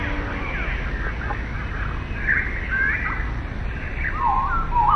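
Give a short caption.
Several songbirds singing and chirping.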